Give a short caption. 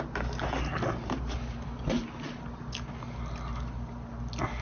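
Close-up mouth sounds of a man drinking from a plastic bottle: faint gulps and wet clicks.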